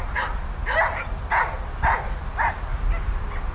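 Dog barking and yelping in quick succession, about two calls a second: the distress calls of an anxious dog shut in an enclosure away from its owner.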